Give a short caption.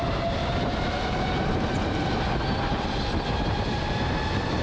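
Electric go-kart motor whining under way, its pitch slowly rising and falling with speed over a steady rushing noise.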